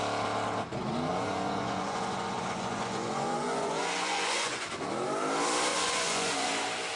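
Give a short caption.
Fox-body Ford Mustang drag radial car's engine held at a steady high rev on the starting line.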